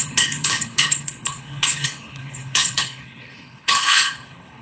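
Steel spoon clinking and scraping against stainless steel bowls: a quick run of sharp clinks for about three seconds, then one longer scrape about four seconds in.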